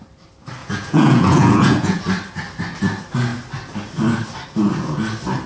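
Small terriers growling in play while tugging a toy, in a quick run of short growls that starts about half a second in.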